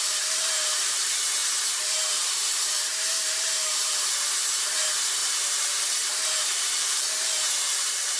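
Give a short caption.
Angle grinder running with an abrasive disc pressed against the steel of an old axe head, sanding and polishing its surface: a steady motor whine under a loud hissing rasp of abrasive on metal. The motor's pitch wavers slightly.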